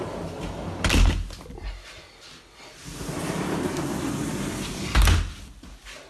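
A sliding patio door with acoustic laminated glass is slid along its track twice. Each run is a rolling rumble that ends in a loud thud as the panel stops against the frame, the first about a second in and the second near the end.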